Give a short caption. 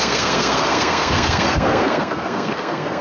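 Steady rushing of river water mixed with wind buffeting the microphone.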